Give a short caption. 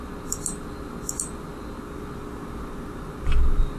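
Computer mouse clicking: a few short, sharp single clicks.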